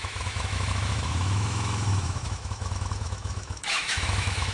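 Yamaha Virago V-twin motorcycle engine running unevenly on carb cleaner sprayed into the intake, because no fuel is reaching the carburettor. The running falters about four seconds in, with a hiss over it near the end.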